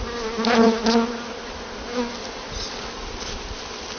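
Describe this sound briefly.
A mass of honey bees from a fallen wild nest buzzing in a steady hum.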